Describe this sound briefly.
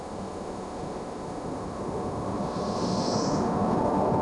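Outdoor ambience.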